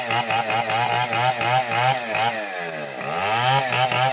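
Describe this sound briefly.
STIHL chainsaw cutting through a felled kayu bawang log at full throttle, its engine note dipping briefly a couple of times.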